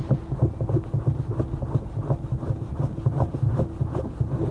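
A screw cap being turned by hand onto a fire appliance's foam tank: a run of small clicks and scrapes from the threads, about three a second.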